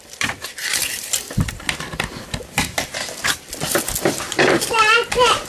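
Hard plastic armor pieces clicking and rattling as they are handled and snapped onto a toy robot. A child's high-pitched voice comes in near the end.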